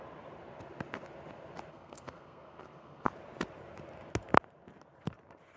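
Handling of a handheld phone or tablet: about half a dozen sharp clicks and taps, the loudest a close pair about four seconds in, over a low steady hiss.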